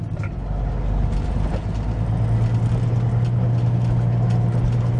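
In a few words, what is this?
truck engine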